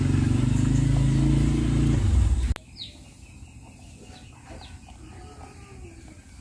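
An engine running steadily at close range cuts off abruptly about two and a half seconds in. Left behind is a quiet outdoor background with a few faint bird chirps.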